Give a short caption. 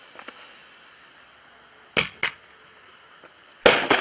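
A Bright Star '1 Minute Ride' 500-gram, 42-shot consumer fireworks cake firing.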